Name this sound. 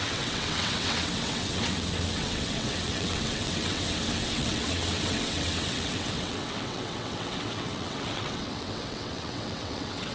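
plastic pellets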